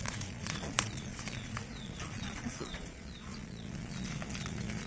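Small cardboard parcel being handled and picked open, a few sharp clicks and scrapes of fingers and a blade on tape and cardboard. Behind it a bird chirps over and over, short falling chirps two or three a second, and a steady low hum runs underneath.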